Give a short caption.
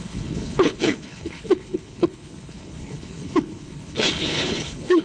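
A man weeping: a string of about ten short, sharp sobs.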